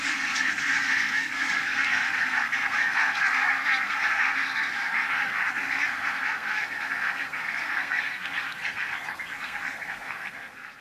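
A large flock of barnacle geese calling, a dense unbroken chatter of many overlapping yapping calls. It eases slightly toward the end and then cuts off abruptly.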